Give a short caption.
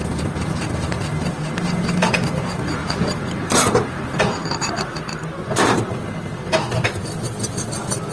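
Rusty steel car-jack parts handled by gloved hands: a threaded screw and tube rubbing and scraping.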